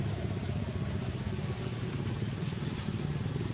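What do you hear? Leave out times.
Steady low outdoor rumble.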